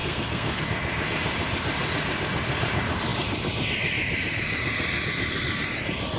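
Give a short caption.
Helicopter running on the ground with its main rotor turning: a loud, steady turbine and rotor din with a rapid blade chop.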